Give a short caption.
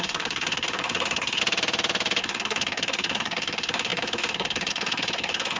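UH-1Y Huey helicopter heard from inside the open cabin, its turbine and rotor running steadily.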